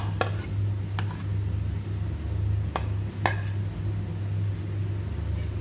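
A metal spatula knocks and scrapes against an aluminium wok about five times in the first half while fish in chilli sauce simmers, over a steady low hum.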